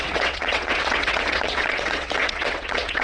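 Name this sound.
applause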